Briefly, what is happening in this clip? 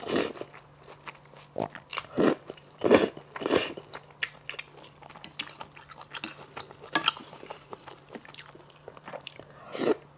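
Close-up eating sounds: noodles slurped in long, wet pulls and chewed.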